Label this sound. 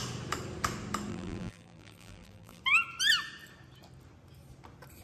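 monkey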